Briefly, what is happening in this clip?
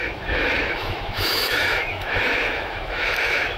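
A person breathing hard from exertion while hiking.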